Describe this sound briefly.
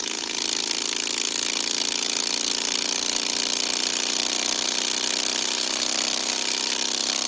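Motorcycle engine running at road speed, with a steady rush of wind on the microphone.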